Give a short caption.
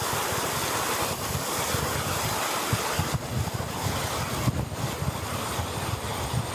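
Rushing river water pouring over rocky rapids: a steady, even wash of noise.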